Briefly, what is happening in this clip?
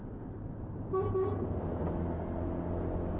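Motorcycle engine pulling away and accelerating several times in traffic over steady road and wind noise.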